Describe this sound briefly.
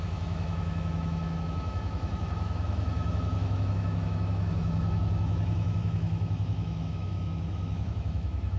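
Renfe Class 334 diesel-electric locomotive pulling a Talgo train away from a station: a heavy low engine rumble with a whine that climbs slowly and steadily in pitch as the train gathers speed.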